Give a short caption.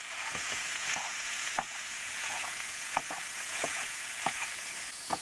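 Ground beef sizzling in a nonstick frying pan on a small propane canister stove. A spatula breaks it up, with sharp taps and scrapes against the pan.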